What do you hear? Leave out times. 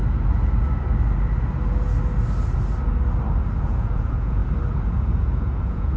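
Running noise heard inside a Tohoku Shinkansen passenger car: a steady low rumble of wheels and track with air noise, growing a little quieter later on.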